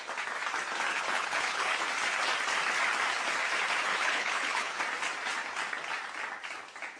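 A crowd applauding, many hands clapping together; it builds up and fades away near the end.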